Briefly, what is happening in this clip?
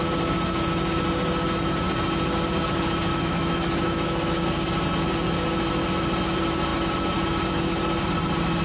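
Mechanical cherry harvester running steadily: a constant engine drone with a few held humming tones, unchanging throughout.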